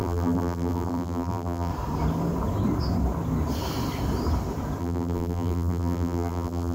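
Rural outdoor ambience: faint, scattered short bird chirps over a steady low rumble.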